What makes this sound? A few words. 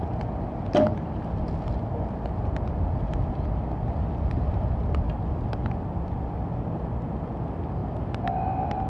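ambient noise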